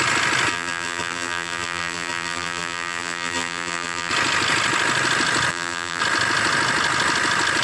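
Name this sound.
diesel engine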